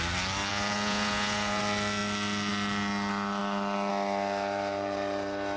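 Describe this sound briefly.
Radio-controlled model aerobatic plane's engine and propeller.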